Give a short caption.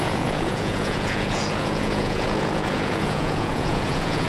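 Westland Whirlwind and Wessex helicopters running close by, rotors turning, giving a loud, steady rotor and engine noise.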